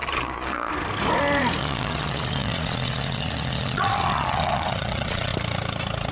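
Engine sound of a single-cylinder diesel walking tractor running steadily, setting in abruptly and cutting off at the end. A few short falling voice-like calls sound over it about a half and three and a half seconds in.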